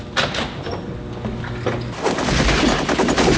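A door latch clicks a few times as a door is opened. About two seconds in, a film soundtrack of rapid gunfire takes over, many shots a second.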